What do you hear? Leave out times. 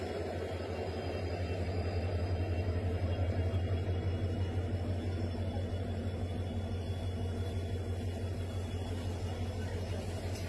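Steady, pulsing low engine rumble of a train moving slowly through an automatic coach-washing plant.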